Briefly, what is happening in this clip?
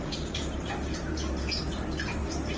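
Thin stream of water trickling from a hose, with many small irregular drips and splashes as a cat laps from the stream.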